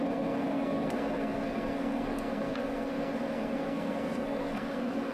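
Steady hum and fan-like whir of a kitchen appliance running, with a few faint taps of a wooden spoon stirring melted beeswax in an enamel pot.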